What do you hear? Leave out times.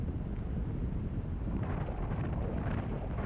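Wind buffeting a bike-mounted GoPro's microphone as a mountain bike speeds down a rough dirt track, with the tyres rumbling.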